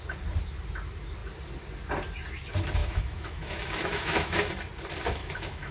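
Light clicks and knocks of things being handled in a kitchen, with a louder rustling hiss from about two and a half to five seconds in.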